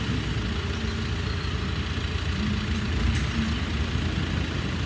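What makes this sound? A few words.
vehicle engine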